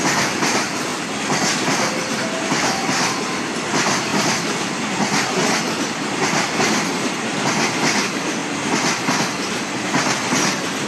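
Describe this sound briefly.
Long container freight train passing, its wagons' wheels clattering rhythmically over the rail joints.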